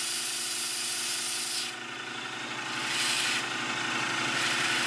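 Live steam model Hunslet 0-4-0 saddle-tank locomotive running with its wheels spinning free in full forward gear, its motion and exhaust giving a steady, fast hiss. The hiss dips about two seconds in and comes back stronger.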